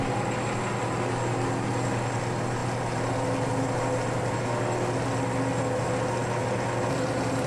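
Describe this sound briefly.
South Bend 10K metal lathe running steadily, its motor and drive giving a constant hum as the chuck spins.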